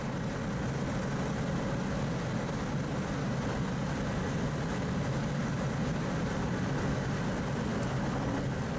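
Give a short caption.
Mazda RX-8's two-rotor rotary engine running steadily while the car is driven at speed on a race track, heard from inside the cabin.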